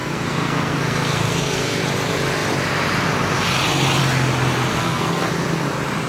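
A motor vehicle passing: a steady low engine hum with a rushing noise that swells to a peak about three and a half seconds in and then fades.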